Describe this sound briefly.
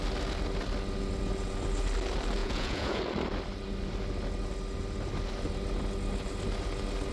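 Helicopter in flight, heard from inside the cabin with the doors off.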